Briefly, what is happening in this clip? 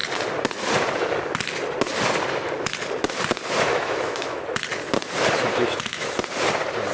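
Large fireworks display: aerial shells bursting in rapid, overlapping bangs with crackle.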